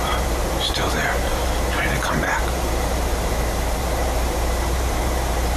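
A man whispering softly in two brief breathy phrases, about a half and one and a half seconds in, over a steady low hum.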